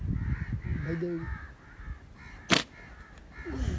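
Crows cawing repeatedly in the background, with a single sharp snap a little past the middle.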